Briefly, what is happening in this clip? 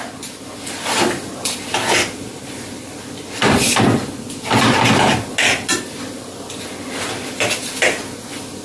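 Metal utensils clinking, knocking and scraping against a skillet as pieces of beef are cut up and turned in the pan. The clicks come in irregular clusters with quieter gaps between.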